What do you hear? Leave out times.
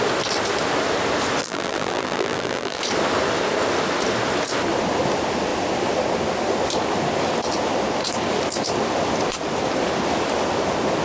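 A river flows steadily under scattered small metallic clicks as a wire grill grate is set over a campfire.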